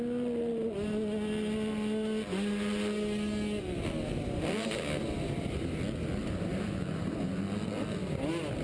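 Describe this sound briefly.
Yamaha YZ125 two-stroke motocross engine at race pace, revving hard and stepping up and down through the gears, heard from onboard with wind rushing over the microphone.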